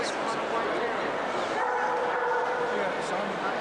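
Dogs barking and yipping in a large show hall over a steady murmur of crowd chatter, with a few short, sharp yips standing out.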